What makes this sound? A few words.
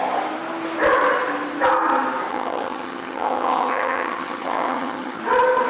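dog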